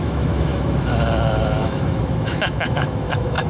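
Cab interior of a Chevy Silverado with a 6.2 L V8 slowing from about 100 mph off the throttle: a steady low engine and road rumble. A few sharp clicks come near the end.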